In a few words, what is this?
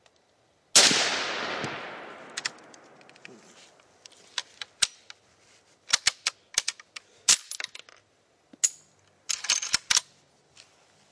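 rifle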